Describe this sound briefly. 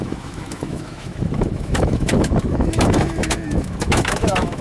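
Wind buffeting the microphone over water rushing along a small outboard-powered boat.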